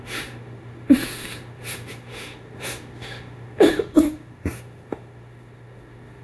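A girl coughing and breathing sharply in a short run of bursts, the loudest two coughs coming close together about three and a half seconds in.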